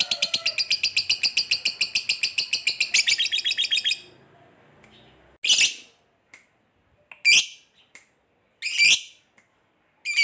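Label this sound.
lovebird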